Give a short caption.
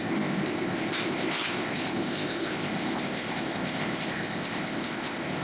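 Tap water running into a stainless steel sink as a whole parrotfish is rinsed and rubbed clean under it by hand, with a few short knocks against the sink.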